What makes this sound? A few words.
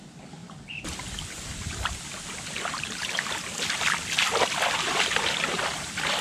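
wading water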